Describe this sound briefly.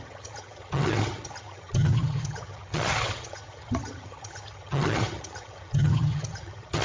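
Water-sound percussion loop built from recorded water noises, playing a slow steady beat with no other instruments.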